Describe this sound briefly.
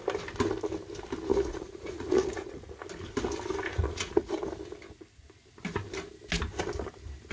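Wooden spoon stirring sugar-coated popcorn in a stainless steel saucepan: popcorn rustling, with frequent knocks and scrapes of the spoon against the pan.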